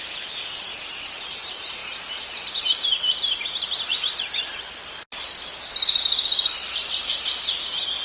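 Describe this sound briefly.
A chorus of several songbirds singing over one another, with fast high trills and chirps repeating throughout.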